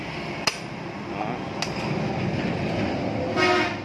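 A vehicle horn gives one short, steady beep near the end, the loudest sound here, over a steady background hum. Two sharp clicks come earlier, about a second apart.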